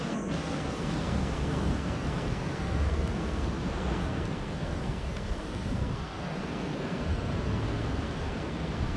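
Steady rushing outdoor noise with an uneven low rumble of wind buffeting the microphone.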